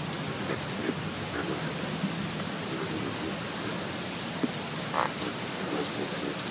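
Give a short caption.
Steady, high-pitched summer insect chorus from a Florida marsh, with occasional short bird calls.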